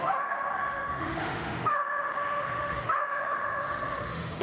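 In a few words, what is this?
dog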